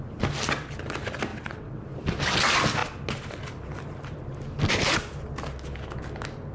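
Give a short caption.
A stack of small paper envelopes being flipped through and fanned out by hand.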